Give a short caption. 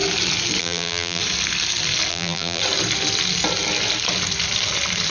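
Onions, green chillies, peanuts and curry leaves sizzling steadily in hot oil in a metal pan, the tempering for upma. A steel spoon stirs them, clicking against the pan now and then.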